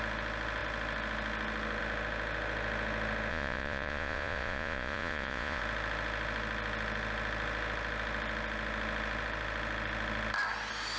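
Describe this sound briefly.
Broadcrown diesel generator's engine running steadily.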